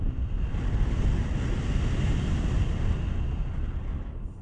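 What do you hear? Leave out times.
Wind rushing over the camera microphone of a paraglider in flight.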